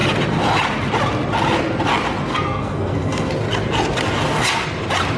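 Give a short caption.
Latex modelling balloon squeaking and rubbing again and again as it is twisted into a balloon dog, over a steady background hum.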